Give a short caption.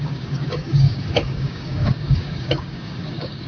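Inside a moving car's cabin in heavy rain: a steady low engine and road rumble with scattered sharp ticks of raindrops hitting the windshield and roof.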